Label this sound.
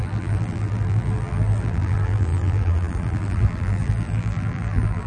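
vehicle engine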